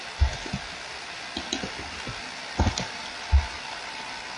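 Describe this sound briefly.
Computer mouse clicks and keyboard key presses, scattered and irregular.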